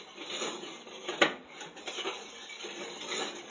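Light clinking and rattling of metal kitchenware, with one sharper click about a second in.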